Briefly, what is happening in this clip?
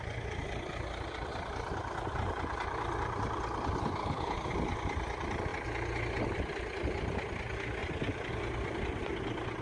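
A boom truck's engine running steadily, with wind buffeting the microphone.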